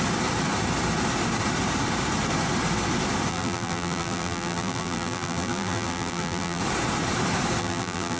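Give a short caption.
Oxy-acetylene powder spray welding torch running steadily, a loud, even hissing roar of the flame as metal powder is sprayed onto a motor shaft's worn bearing journal to build it up.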